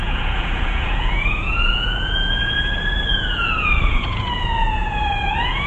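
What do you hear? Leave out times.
Emergency vehicle siren in a slow wail.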